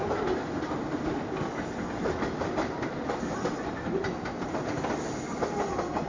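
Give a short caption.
Electric trains moving through station tracks, wheels clicking over rail joints and points, with a few brief high wheel squeals.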